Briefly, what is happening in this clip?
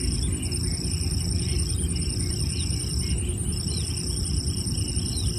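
Insects chirring.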